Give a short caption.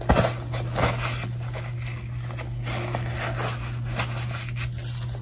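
Close-miked chewing and biting of food in a person's mouth.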